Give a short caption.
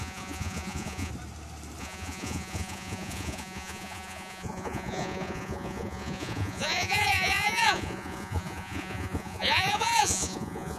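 Marine diesel engines running, a steady low drone and rumble.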